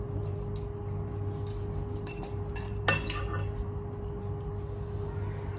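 Cutlery clinking against a stainless steel bowl: a light clink, then a sharper one about two and a half seconds in that rings briefly, over a steady low hum.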